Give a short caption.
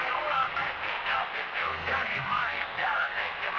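CB radio receiver hissing with band static, with many faint, garbled distant voices warbling in and out through it, as the operator listens for a reply that does not come through.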